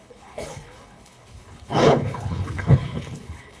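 Microphone handling noise over the PA, heard as rubbing and a few bumps. It is loudest about two seconds in, with low thumps following over the next second.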